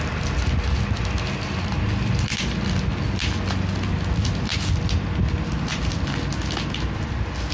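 Clear plastic packaging crinkling and crackling as it is handled and pulled open, with a few sharp crackles scattered through, over a low rumble of handling noise.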